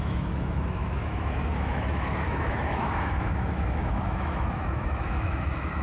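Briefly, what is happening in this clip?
Steady low rumble of road traffic.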